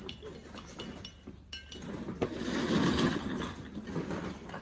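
Hard clinks and knocks of building materials and tools being handled by hand, with a longer gritty scraping stretch about two and a half seconds in.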